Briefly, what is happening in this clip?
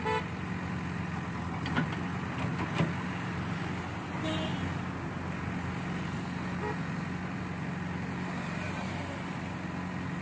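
Diesel engine of a JCB backhoe loader running steadily as it digs.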